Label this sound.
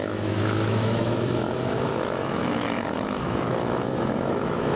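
motorcycle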